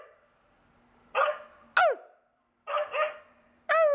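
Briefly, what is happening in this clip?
A husky howling: a short wavering call, a few short yips.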